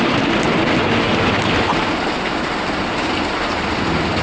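OO gauge model freight train running on the layout: a steady rolling rumble of wheels on track with a few sharp clicks over rail joints, quieter from about two seconds in.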